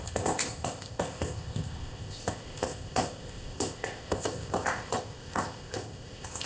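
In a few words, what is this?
spoon and bowl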